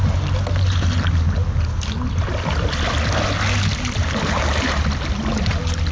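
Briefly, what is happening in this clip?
Kayak paddle strokes splashing in river water.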